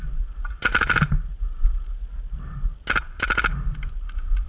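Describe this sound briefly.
Paintball markers firing: several strings of rapid shots.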